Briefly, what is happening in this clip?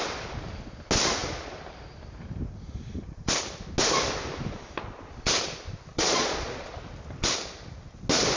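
Firework cake (battery) firing shot after shot.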